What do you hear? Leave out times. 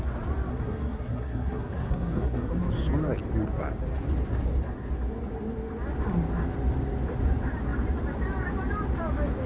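Coach bus heard from inside its cabin while driving on the highway: a steady low engine and road rumble, with indistinct voices in the background.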